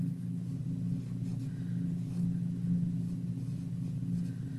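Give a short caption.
Fat-tip Sharpie permanent marker rubbing on paper in short, faint scratchy strokes while colouring in a small area solid black, over a steady low hum.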